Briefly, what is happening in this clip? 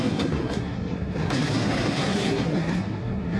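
Double-stack intermodal freight train of container well cars rolling past.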